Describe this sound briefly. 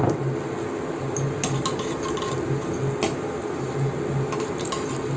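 A steel spoon stirs ginger and cumin seeds through hot ghee in a stainless steel pressure cooker, scraping and clinking against the pot.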